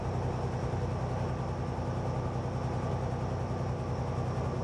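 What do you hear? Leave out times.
Cab of the Árpád railbus at speed: its diesel engine runs with a steady low drone over the rumble of wheels on the track.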